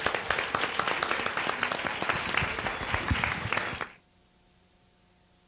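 Audience applauding at the close of a panel discussion, dense clapping that cuts off suddenly a little over three and a half seconds in, leaving only a faint steady hum.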